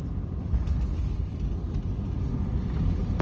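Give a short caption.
Inside an airliner cabin as the jet rolls along the ground after landing.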